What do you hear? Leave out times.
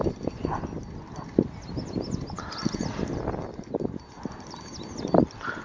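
Rod and reel being worked while playing a hooked carp: irregular clicks and knocks from the reel and from handling.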